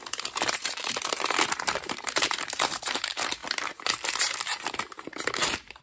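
Blind-box toy packaging crinkling and tearing as it is pulled open by hand: a dense run of crackly rustling that dies down about five and a half seconds in to a few light rustles.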